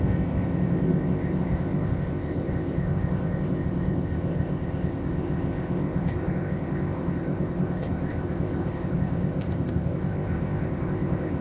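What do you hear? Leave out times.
Airbus A321 jet engines and airflow heard from inside the cabin during the climb after takeoff: a loud, steady rush with a low drone and a higher whine.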